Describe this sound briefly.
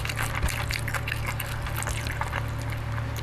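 Close-miked eating by hand: wet chewing and mouth clicks from mouthfuls of dal and rice, with fingers squishing and scraping the rice on the plate. A steady low hum runs underneath.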